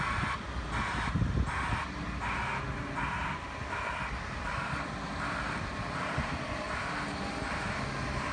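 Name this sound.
reversing alarm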